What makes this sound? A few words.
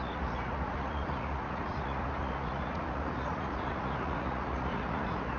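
outdoor ambience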